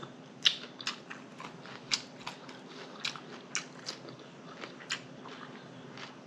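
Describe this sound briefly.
Close-up chewing of a bun-less double cheeseburger.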